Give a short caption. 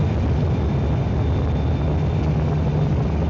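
Cabin noise of an ATR 72-500 turboprop airliner in flight: the steady drone of its Pratt & Whitney PW127 engines and propellers, a strong low hum with a faint high whine above it.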